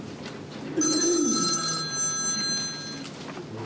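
A single bright ringing sound like a bell or phone ringer, several clear tones at once. It starts suddenly about a second in and fades out over about two seconds.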